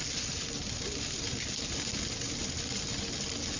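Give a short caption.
Wood fire burning in a fireplace, crackling steadily: a dense run of small pops and snaps over a soft hiss.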